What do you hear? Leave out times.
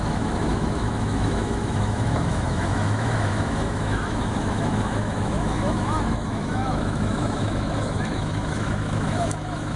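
An off-road 4x4's engine running steadily, with people's voices calling out in the background.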